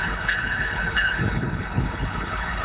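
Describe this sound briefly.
Norfolk Southern diesel locomotive's air horn sounding three blasts.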